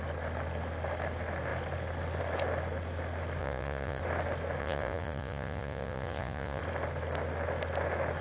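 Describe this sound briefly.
Quad bike (ATV) engine running steadily while riding, with a constant low drone and scattered clicks and knocks.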